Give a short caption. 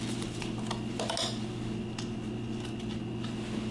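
Scattered faint clicks and rustles of a half-mask respirator's plastic head cradle and elastic straps being pulled over the head and settled.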